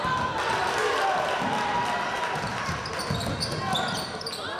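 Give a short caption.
Live game sound in a gymnasium during a basketball game: the ball bouncing on the hardwood court amid the indistinct voices of players and spectators.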